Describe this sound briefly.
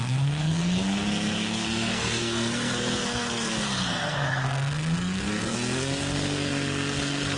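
Car engine revving hard during a burnout.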